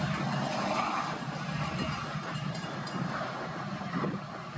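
Diesel engine of an EMD MP36PH-3S passenger locomotive running with a steady, pulsing low note, slowly fading as the train draws away.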